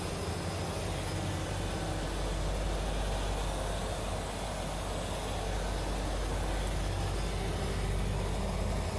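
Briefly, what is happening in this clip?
Cessna Grand Caravan's single Pratt & Whitney PT6A turboprop engine and propeller running steadily while taxiing, heard inside the cockpit.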